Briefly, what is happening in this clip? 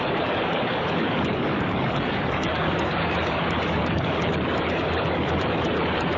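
Steady rush of wind and road noise inside a car moving at speed, heard by the side window.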